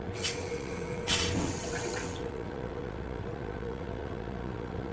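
Railcar toilet flushing into its stainless-steel bowl: a short hiss of rinse water, then a louder rushing flush about a second long that starts with a low thump.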